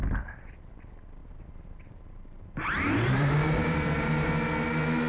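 A short thump at the start; then, about three seconds in, the motors of a camera-carrying quadcopter drone spin up suddenly and run as a steady, loud, multi-toned buzzing whine as it lifts off and flies.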